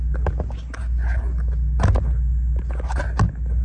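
Handling noises: several sharp clicks and knocks, the loudest about one and a half seconds in, over a steady low hum.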